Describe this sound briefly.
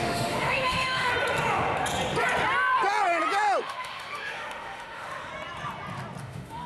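A basketball bouncing on a hardwood gym floor during play, with players and spectators calling out and shouting throughout.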